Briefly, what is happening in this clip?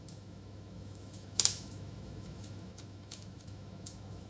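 Plastic clips of an Asus ZenBook UX430 screen bezel clicking and snapping as the bezel is pried off by hand and with a plastic pry tool.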